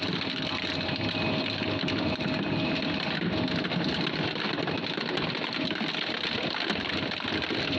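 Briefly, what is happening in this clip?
Double-shaft shredder tearing up a plastic children's ride-on toy car: continuous crushing with many sharp plastic cracks and snaps, over a faint steady machine hum.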